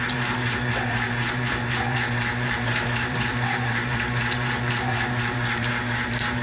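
Steady low machine hum throughout, with a few faint crunches of raw cucumber being bitten and chewed, the last ones near the end.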